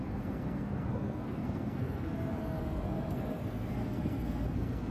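Steady city street traffic noise: cars and vans running and passing, a continuous low rumble.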